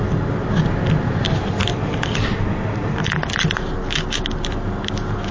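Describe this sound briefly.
Mercedes-Benz Citaro C2 Euro 6 city bus's diesel engine idling while the bus stands still, a steady low rumble.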